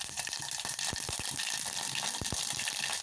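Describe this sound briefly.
Mustard seeds frying in hot oil in an open pressure cooker.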